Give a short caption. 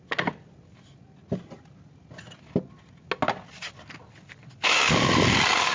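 Electric drill boring into a wood board.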